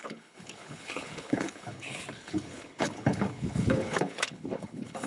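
Rustling and knocking from a handheld camera being carried and jostled against clothing, with footsteps crunching through dry brush.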